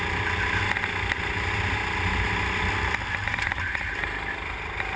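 Go-kart engine running hard, recorded from a camera mounted on the kart; its note fades for about a second a little over two and a half seconds in, then picks up again.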